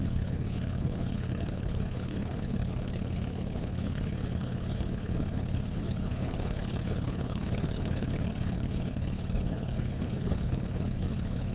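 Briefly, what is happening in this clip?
A 2007 Harley-Davidson Dyna Street Bob's V-twin engine runs steadily at cruising speed, with wind rush on the helmet microphone.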